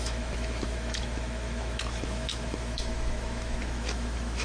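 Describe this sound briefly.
A person eating jjamppong (spicy seafood noodle soup) close to the microphone: slurping broth and noodles and chewing.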